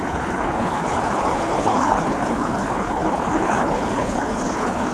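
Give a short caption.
City street ambience: a steady rumble of road traffic, swelling several times as vehicles pass.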